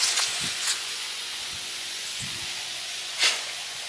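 Steady outdoor background hiss, with a few brief rustling clicks in the first second and another about three and a half seconds in.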